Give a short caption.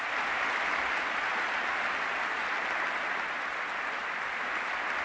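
Long, steady applause from a large audience clapping without a break.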